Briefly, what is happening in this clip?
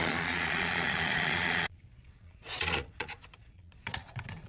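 Vacuum cleaner running with a loud, steady rush as it sucks dust out of a desktop PC case.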